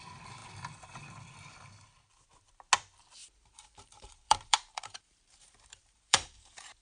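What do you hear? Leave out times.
Small rusty metal parts of a clockwork toy locomotive being handled and set down: scattered sharp clicks and light metal taps.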